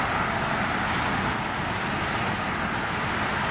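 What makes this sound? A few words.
fire truck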